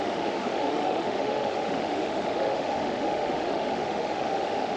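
Shallow river rushing over rocks through a riffle: a steady, even rush of water that does not change.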